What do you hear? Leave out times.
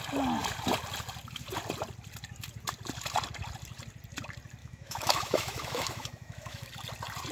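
Hands splashing and squelching in shallow muddy water, with irregular sloshing and trickling as the mud and water are stirred and scooped.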